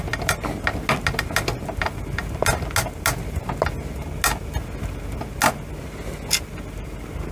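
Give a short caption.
Screwdriver turning out a screw from the metal power-supply chassis of a Betamax video recorder.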